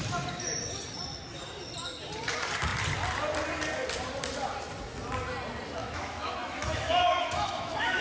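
A basketball bouncing on a hardwood gym floor in repeated dull thuds during play. Voices of players and spectators shout over it, echoing in a large gym.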